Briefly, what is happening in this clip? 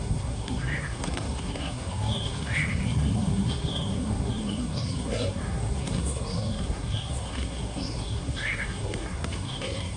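Garden birds chirping and calling: many short, separate chirps scattered throughout, faint, over a low steady rumble.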